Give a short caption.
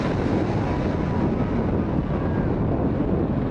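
Jet engines of an Airbus A320 airliner on low final approach passing overhead: a loud continuous roar.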